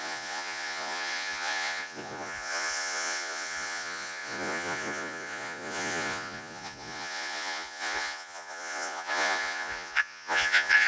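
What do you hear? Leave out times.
A snowboard sliding and scraping over hard-packed, crusty snow. The noise comes in surges with short lulls between them.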